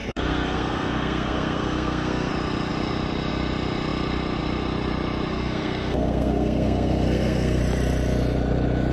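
An engine running steadily, cutting in just after a brief gap near the start; about five and a half seconds in it becomes louder and heavier.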